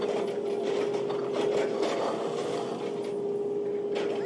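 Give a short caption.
A machine drones steadily at one pitch, with scattered clanks, knocks and scrapes of scrap metal being handled on and off a trailer.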